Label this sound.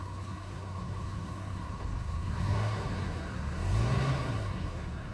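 car engine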